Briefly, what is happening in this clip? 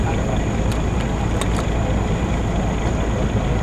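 A steady low rumble of open-air background noise.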